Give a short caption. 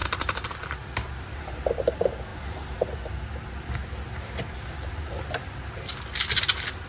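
Small plastic miniature toy-kitchen pieces and their packaging clicking and tapping as they are handled.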